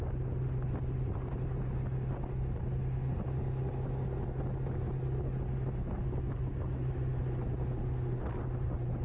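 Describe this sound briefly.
Wind noise on a microphone riding on a towed trailer at road speed, over a steady low drone of road and tyre noise. Short rattles and knocks from the trailer run throughout.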